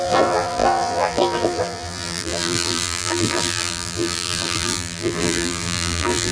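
A wooden spoon taps marinated mutton off a stainless steel bowl, and each tap sets the bowl ringing. From about two seconds in, the meat sizzles in a hot clay handi while the spoon scrapes and knocks as it stirs.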